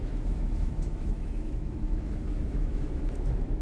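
Steady low rumble of a limited express train running at speed, heard from inside the passenger car, with a faint steady hum over it.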